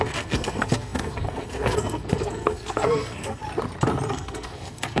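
Irregular hollow knocks and clatter of a small child's steps on the wooden planks of a playground chain bridge, with the bridge's metal chains clinking.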